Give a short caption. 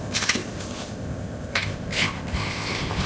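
Hook blade of a screen spline tool drawn along the frame's cutting groove, slicing through tough pet-resistant screen mesh: a rasping scrape.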